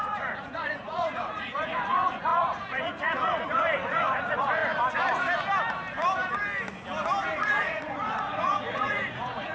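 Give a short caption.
Several people shouting and talking over each other at once, players and coaches arguing across a sports field with no one voice standing out.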